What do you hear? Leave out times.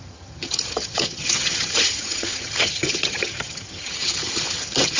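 Foam beads in slime crackling and crunching as hands press and knead it. A few scattered crackles come early.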